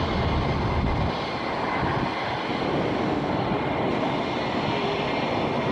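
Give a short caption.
Airbus A320-232's IAE V2500 turbofan engines running at approach power as the airliner flies past on final approach: a steady jet rumble and hiss.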